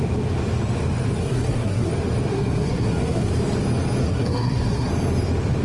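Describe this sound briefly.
Cabin sound of a 2011 NABI 416.15 transit bus, its Cummins ISL9 inline-six diesel running steadily with drivetrain and road noise.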